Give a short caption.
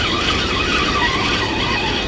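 Spinning reel on a feeder rod being cranked steadily, a continuous whirring of the reel's gears and rotor as line is wound in with a hooked roach on.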